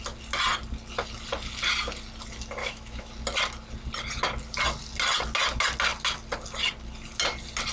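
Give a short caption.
Metal spoon scraping and tapping against a nonstick frying pan as scrambled eggs and onions are stirred and turned, with a frying sizzle underneath. The strokes come irregularly.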